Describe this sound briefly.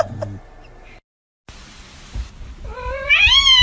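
A cat meowing: one long drawn-out meow that rises and falls in pitch.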